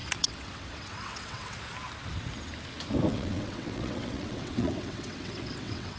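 Hands squeezing and mixing chopped green chilies and shallots in a clay dish, with brief wet squishing a few seconds in. Before that, a roasted chicken is pulled apart by hand. A steady low rumble sits under it all.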